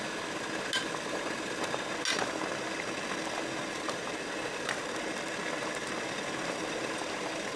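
Kitchen cooking sounds: a few sharp clicks of utensils against cookware, one about a second in, two close together just after two seconds, and one near five seconds, over a faint steady hiss.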